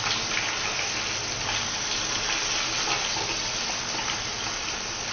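Small marinated fish shallow-frying in hot oil, a steady sizzle, with a few light scrapes of a metal spatula as the fish are turned.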